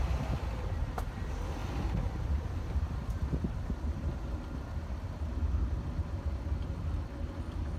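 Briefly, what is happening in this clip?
Modified Dodge Neon driving slowly over a rough dirt trail: a steady low engine and road rumble.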